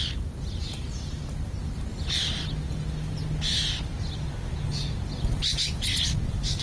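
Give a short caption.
Wild birds chirping.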